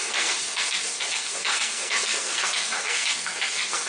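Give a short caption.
Whiteboard being wiped with a hand-held duster.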